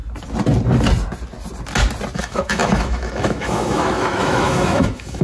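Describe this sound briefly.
Stiff cardboard box being opened by hand: rustling and scraping as the snug lid is worked off, with a few light taps.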